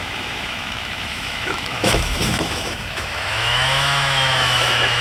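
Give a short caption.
Chainsaw running, its pitch rising and falling as it is throttled up and eased off.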